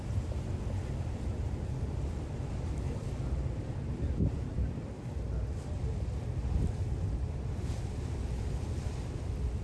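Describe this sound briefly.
Wind buffeting the microphone on a moving lake ferry, over a low rumble of the boat and water rushing past.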